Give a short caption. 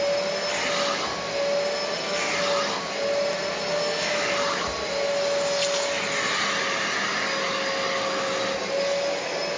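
Upholstery spray-extraction cleaner's vacuum motor running with a steady whine.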